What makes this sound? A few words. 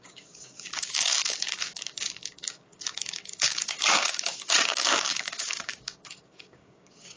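plastic wrapper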